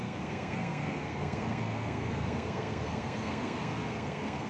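Steady hum of city street traffic, swelling a little in the middle as a vehicle goes by.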